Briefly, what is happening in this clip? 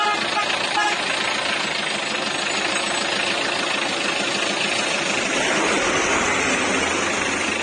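A vehicle running close by.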